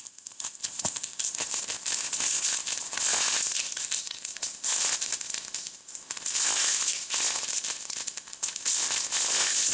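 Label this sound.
plastic bag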